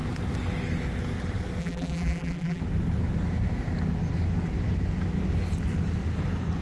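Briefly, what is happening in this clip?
Downtown street noise with motor vehicle traffic going by, a steady low rumble.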